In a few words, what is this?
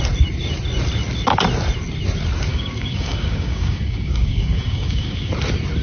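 cast net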